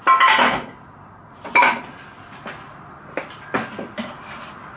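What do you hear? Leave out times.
Wooden boards and other objects being handled in a garage.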